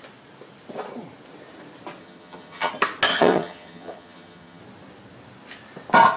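Metal tools clinking and clanking as they are handled and set down: a few separate knocks, the loudest about three seconds in and again near the end, each with a short metallic ring.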